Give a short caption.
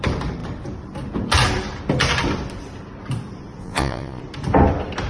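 Kitchen cupboard and fridge doors being opened and shut by hand: a series of irregular knocks, clicks and thuds.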